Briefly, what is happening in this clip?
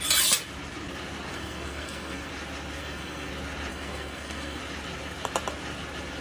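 Metal spatula clicking and scraping on a round metal griddle while a griddle cake (麥仔煎) is worked.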